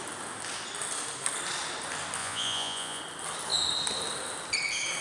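Plastic 40+ table tennis balls being struck and bouncing on the tables in a rally, giving a series of short, high ringing pings and clicks that come closer together in the second half, over a steady background of hall noise.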